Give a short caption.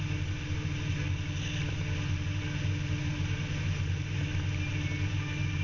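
Motorcycle with sidecar cruising at steady road speed: the engine runs evenly under a heavy, steady rush of wind on the microphone.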